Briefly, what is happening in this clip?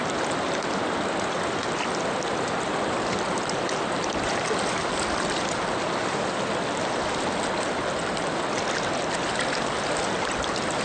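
River current running over rocks and through riffles: a steady rushing of water with scattered small splashes.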